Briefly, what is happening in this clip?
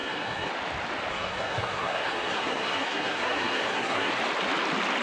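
Shallow river rushing over a stony bed.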